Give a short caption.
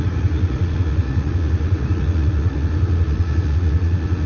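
Diesel passenger train standing at a station platform, its engines idling with a steady, deep, unbroken rumble.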